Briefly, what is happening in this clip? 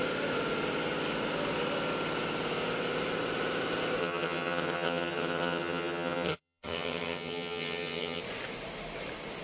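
Compressed-air paint spray gun hissing steadily as it sprays paint onto car body panels, over a steady mechanical hum.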